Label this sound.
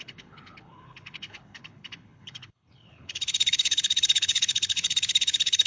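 woodpecker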